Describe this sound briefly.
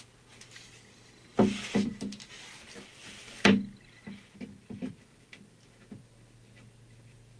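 Wooden boards knocking and clattering as they are handled and set in place.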